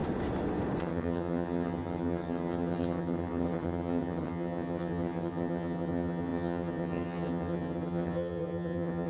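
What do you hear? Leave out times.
Airbus A320's turbofan engines at takeoff power, heard as steady engine and air noise inside the cabin as the jet leaves the runway and climbs.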